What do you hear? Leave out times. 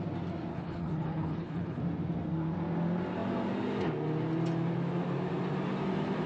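Seat Leon Cupra 300's turbocharged four-cylinder engine heard from inside the cabin on a fast lap, its pitch climbing under acceleration and dropping back under braking and downshifts several times, over steady road and tyre noise.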